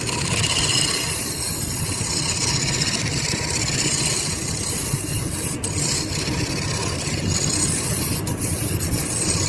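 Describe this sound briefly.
A turning chisel cuts into a spinning wood blank on a lathe, making a rough scraping hiss of wood being shaved away. In the first part it breaks off briefly again and again as the tool is lifted and set back.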